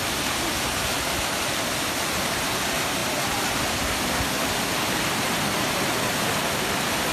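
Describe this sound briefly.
Water from a small waterfall cascade pouring over rocks into a pool: a steady, unbroken rush.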